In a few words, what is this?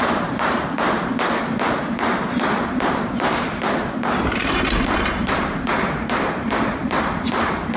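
jump rope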